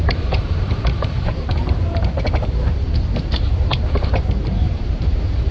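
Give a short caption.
Macaques eating and handling pieces of fruit: scattered soft clicks and taps at an uneven pace.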